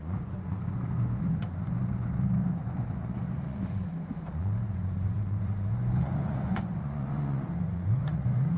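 Lifted Jeep Cherokee XJ's engine revving up and down under load as it crawls over rocks and mud. A few short sharp knocks cut in, the loudest about six and a half seconds in.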